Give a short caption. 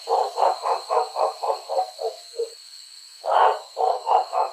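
Male waxy monkey frog calling.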